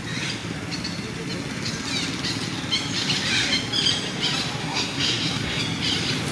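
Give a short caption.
Birds chirping in the forest.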